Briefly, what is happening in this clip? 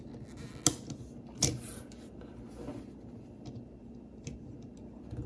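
Plastic Lego pieces being handled and pressed onto a small Lego car, with a few sharp clicks and taps.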